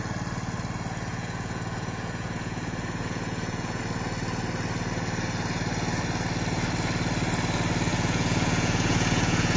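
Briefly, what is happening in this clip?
Two-wheel power tiller's single-cylinder diesel engine running steadily under load as its rotavator churns through flooded paddy mud.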